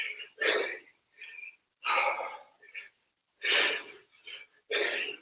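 A man breathing hard under exertion in short, forceful puffs, about one every second and a half, as he works through dumbbell reps.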